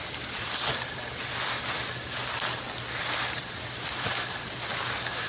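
Crickets chirping in a steady, high pulsing trill, with a few soft footsteps and rustles on grass.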